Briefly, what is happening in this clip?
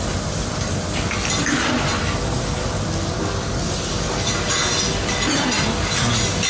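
Cutlery and dishes clinking and scraping now and then over a steady low background hum.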